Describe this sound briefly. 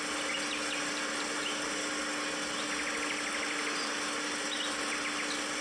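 Small electric motor and gearbox of a homemade toy tractor whining steadily as it drives through mud towing a loaded trailer. A few faint bird chirps come through in the background.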